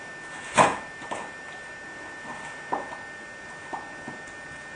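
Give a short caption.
Great Pyrenees chewing on a cardboard milk carton.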